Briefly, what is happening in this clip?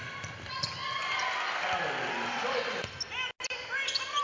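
Live basketball game sound: a ball dribbled on a hardwood court, sneakers squeaking and players' and spectators' voices.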